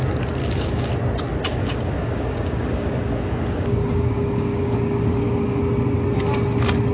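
Steady hum and rush of store refrigeration and ventilation, with a steady tone joining about three and a half seconds in. A few light clicks about one and a half seconds in and again near the end.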